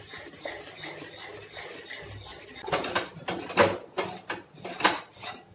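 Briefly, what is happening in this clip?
Metal spoon scraping round a steel kadai while stirring thick semolina halwa, as the halwa thickens in the pan.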